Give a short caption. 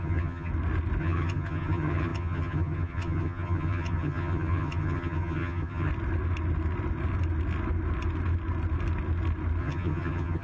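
Steady low rumble of wind and road vibration picked up by a bicycle seat-post-mounted GoPro Hero 2 in its housing as the bike rolls along the road, with faint rattling ticks throughout.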